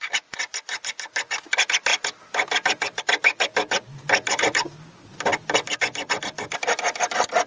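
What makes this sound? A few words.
hand file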